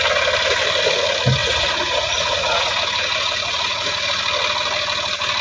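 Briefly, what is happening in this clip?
Sonalika DI 50 RX tractor's diesel engine running hard under load as it drives through deep water and mud.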